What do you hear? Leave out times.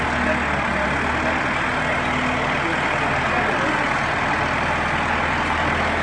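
Kubota farm tractor's diesel engine running at low speed.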